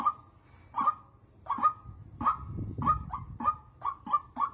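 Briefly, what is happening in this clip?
White-breasted waterhen calling.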